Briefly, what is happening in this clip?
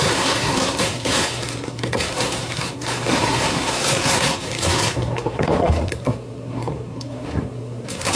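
Rustling and crinkling of a bag being rummaged through, broken by scattered knocks and taps as things inside are handled.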